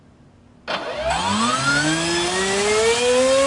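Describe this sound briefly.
NTM PropDrive 3536 1800 kV brushless outrunner motor on a 5-cell pack, spinning a 6x6 Gemfan high-speed propeller on a thrust-test stand.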